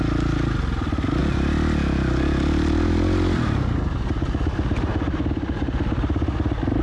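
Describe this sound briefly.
KTM 350 XC-F dirt bike's four-stroke single-cylinder engine running under load, revving up and down over and over with throttle and gear changes.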